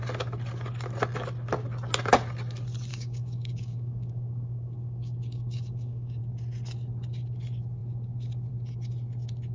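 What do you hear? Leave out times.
Hands handling cardboard: a cardboard advent-calendar door being pried open and a miniature cardboard toy box being handled, heard as crisp clicks, scrapes and small tearing sounds over a steady low hum.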